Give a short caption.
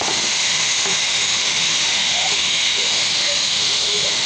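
Tomato wedges sizzling in hot oil in a frying pan.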